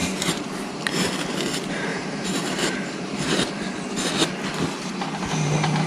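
Hand carving gouge paring wood in a series of short scraping strokes, about one a second, as chips are cut from a carving.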